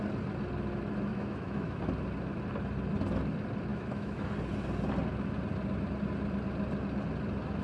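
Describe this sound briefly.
Small excavator's engine running steadily as the boom and bucket dig.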